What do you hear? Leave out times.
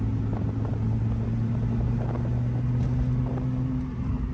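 BMW 335i's turbocharged inline-six engine running as the car drives, a steady low drone over road rumble that swells and eases off several times. The engine is boosting properly again, which the owner puts down to a boost pipe now fully seated.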